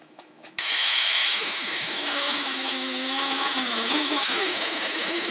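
Angle grinder cutting steel held in a vise. It starts suddenly about half a second in and runs loud, its pitch dipping and wavering as the disc bites into the metal, then cuts off just before the end.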